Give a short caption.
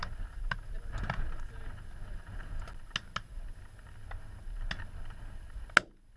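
Wind buffeting the camera's microphone as an uneven rumble.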